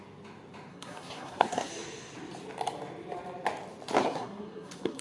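A plastic-film-wrapped box of dates being handled and turned over in the hands: the wrap crinkles and the container taps, with a louder crackle about four seconds in.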